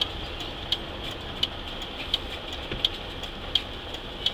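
Inside a Mercedes truck's cab: the engine and road noise run steadily under a regular tick about every 0.7 seconds from the indicator relay clicking.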